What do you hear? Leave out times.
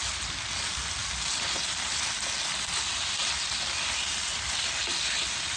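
Chicken drumsticks sizzling steadily in hot fat in an electric skillet, with frequent small crackles and pops. Now and then wooden chopsticks tap and scrape against the pan as the pieces are turned.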